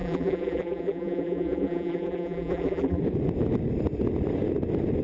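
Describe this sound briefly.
A BMW K1600GT's inline-six engine at steady road speed, under a heavy rush of wind on the microphone.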